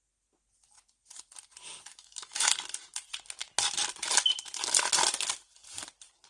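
A Panini Mosaic basketball card pack's wrapper being torn open and crinkled by hand. The tearing starts about half a second in and comes in irregular crackly bursts, loudest through the middle.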